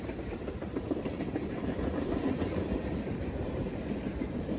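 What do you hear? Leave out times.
Freight cars rolling past on the rails, a steady rumble with the wheels clicking and clacking over the rail joints.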